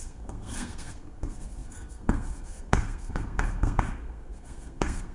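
Chalk writing on a chalkboard: a run of short scratches and sharp taps as the chalk strokes out letters.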